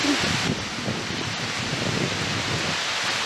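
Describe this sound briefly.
Waterfall water pouring down a cliff and crashing on rocks, a loud, steady rush.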